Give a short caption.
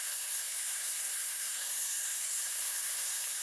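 The small gas turbine engine of an RC-scale Bell 206B JetRanger III helicopter model runs on the ground during spool-up. It makes a loud, steady rushing hiss with a high whine that slowly climbs in pitch as the main rotor picks up speed.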